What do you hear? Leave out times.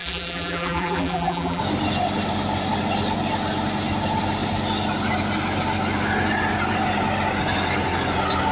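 Massey Ferguson 375 tractor's diesel engine running steadily under load, driving a belt-driven wheat thresher whose drum and blower add a steady whirring rush.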